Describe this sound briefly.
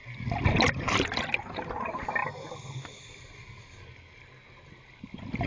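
Scuba regulator exhaling underwater.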